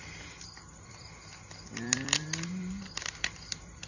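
A low, drawn-out call about a second long that rises steadily in pitch, about halfway in, with a few light clicks around it.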